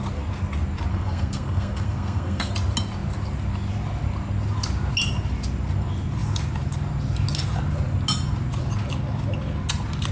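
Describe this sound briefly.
Close-miked chewing of raw water chives, with scattered light clicks over a steady low hum.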